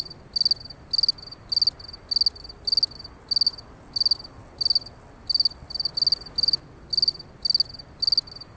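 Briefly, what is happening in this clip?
Crickets chirping.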